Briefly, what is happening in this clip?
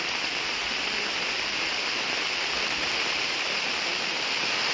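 Heavy monsoon rain falling steadily.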